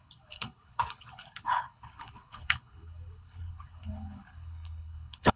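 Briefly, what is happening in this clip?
Sharp clicks and light scraping of a screwdriver working a screw on an electric fan's metal motor housing, with a bird chirping over and over, short high notes at irregular intervals.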